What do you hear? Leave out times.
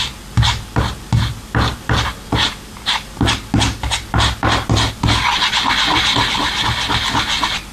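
Metal spoon stirring a glue-and-shaving-foam slime mixture in a plastic tub: irregular clicks and taps of the spoon against the plastic, with stretches of scraping.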